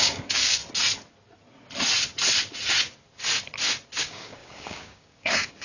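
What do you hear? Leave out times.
Aerosol can of Tectyl anticorrosion fluid hissing through its red extension tube in a string of about a dozen short squirts with brief gaps, as the fluid is worked onto the screw threads in a wheel-arch liner.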